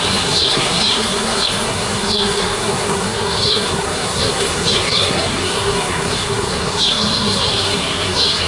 Bd Pierpont Morgan, Aix-les-Bains, France - L'olivier
Abeilles butinant sur un olivier, merles .....